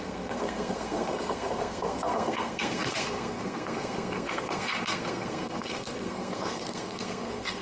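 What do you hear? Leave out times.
A dog biting and chewing on a cabbage: scattered crisp crunches and crackles.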